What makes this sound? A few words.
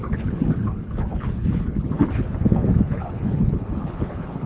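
wind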